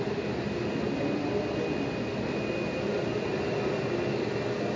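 Jet engines of a taxiing JetBlue Airbus A320 running at low power: a steady noise with a faint high whine.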